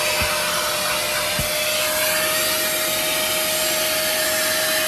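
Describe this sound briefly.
Bissell SpotClean Pet Pro carpet extractor running steadily, its motor giving one even high whine over the rush of suction as its pet tool is worked over car floor carpet. A few light knocks come through now and then.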